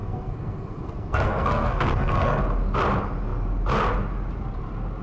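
Loose steel plates covering a road-crossing drain trench banging under the wheels of passing motorbikes and a truck: several loud bangs over a steady traffic rumble. The plates rattle and bang because the trench was carelessly backfilled and covered.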